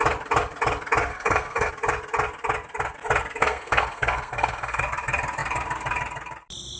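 Miniature model tractor's engine chugging at an even beat of about four a second, with a steady whine above it. It cuts off suddenly about six and a half seconds in and gives way to high cricket chirring.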